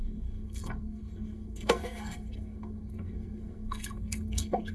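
Metal kitchen tongs clicking and tapping against a stainless steel saucepan as shrimp are moved in the water: a few scattered light clicks, over a faint steady hum.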